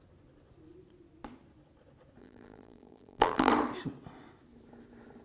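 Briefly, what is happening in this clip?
Two sharp clicks.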